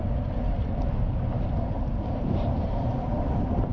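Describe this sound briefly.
Steady wind rumble on the microphone over the noise of bicycle tyres rolling along a gravel path, with scattered light clicks and rattles.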